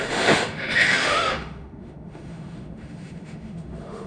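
A man blowing his nose hard into a tissue: loud blasts in the first second and a half, the last one the longest.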